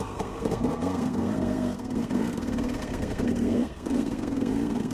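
Dirt bike engine running and revving, its pitch rising and falling with the throttle, with a brief drop in loudness just before four seconds in.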